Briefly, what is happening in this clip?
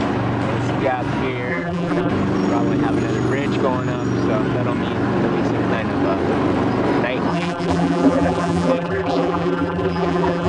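Road traffic at an airport terminal curbside: vehicle engines running steadily, with indistinct voices mixed in.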